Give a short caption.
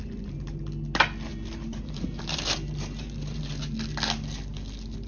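Plastic parcel wrapping being torn and crinkled by hand in a series of short bursts.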